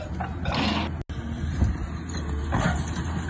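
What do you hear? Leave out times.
Excavator's diesel engine running steadily, with irregular crashes and scraping of breaking brick and concrete as it demolishes a house.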